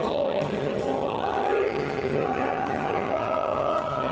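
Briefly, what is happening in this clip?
Basketball game in an echoing sports hall: indistinct shouts and calls from players, with the ball bouncing on the court floor now and then.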